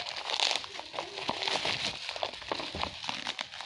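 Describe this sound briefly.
Bubble wrap and plastic packaging crinkling and crackling in the hands as a small box is unwrapped from it, in many short irregular crackles.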